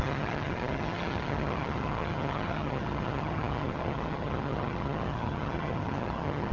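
Fire apparatus engines running steadily to pump water to two aerial ladder pipes: a constant low rumble with a rushing hiss over it and no breaks.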